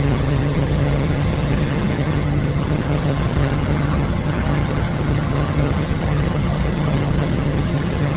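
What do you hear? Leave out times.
British Rail Class 33 locomotive's Sulzer eight-cylinder diesel engine running with a steady drone, heard from inside the driving cab.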